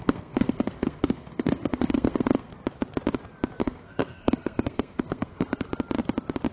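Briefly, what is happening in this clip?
Rapid-fire fireworks barrage.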